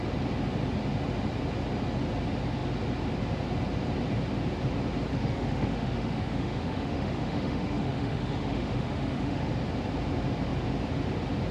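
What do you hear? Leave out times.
Steady low rumble and hiss inside a car's cabin as the car stands still in traffic with its engine idling, picked up by a phone microphone.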